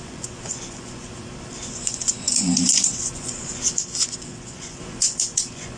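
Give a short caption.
Small plastic toy hair clips with bow tops clicking and tapping as they are handled and pulled apart, in a few quick groups of sharp clicks with light scraping between.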